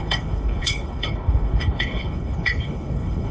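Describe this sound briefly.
Cutlery clinking against a plate and a glass bowl while eating: several sharp, scattered clinks.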